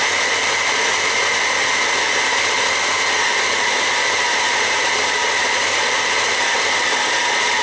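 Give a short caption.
Electric hand-blender chopper mincing boiled meat, its motor running in three goes.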